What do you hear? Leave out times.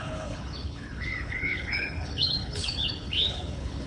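Morning bird chorus: small songbirds chirping in quick runs of short notes, while a rooster crows several times. A steady low hum lies underneath.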